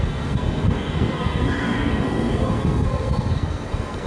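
A pen writing on paper laid on a desk: irregular soft low knocks and rumble as the strokes go down.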